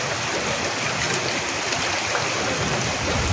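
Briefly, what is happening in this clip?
Heavy rain and floodwater running through a street, a steady rushing hiss.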